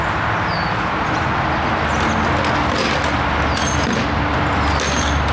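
Metal garden hand tools with wooden handles clinking against each other as they are pulled out of a bucket: three or four sharp metallic knocks with a brief ring, in the second half, over a steady outdoor background hiss.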